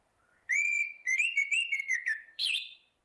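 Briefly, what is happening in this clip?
Orange-headed thrush singing.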